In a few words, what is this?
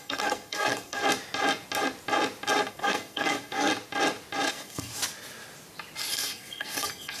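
steel wool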